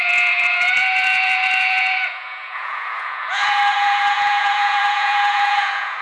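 Steam-locomotive whistle from a sound-equipped model steam locomotive: two long blasts, each sliding up slightly in pitch as it opens, over a steady hiss of steam.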